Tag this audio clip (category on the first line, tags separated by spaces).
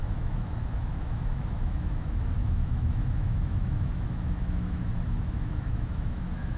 Soundscapes > Nature
artistic-intervention modified-soundscape nature phenological-recording raspberry-pi sound-installation weather-data